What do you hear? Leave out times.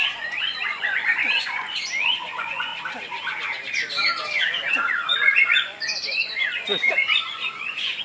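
Many caged white-rumped shamas singing at once: a dense, overlapping, unbroken mix of fast whistles, trills and chirps.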